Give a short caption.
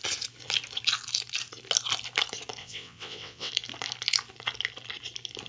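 Crunchy bites and chewing of a glazed fried chicken drumstick: dense crackling of the fried crust, with louder crunches a few times along the way.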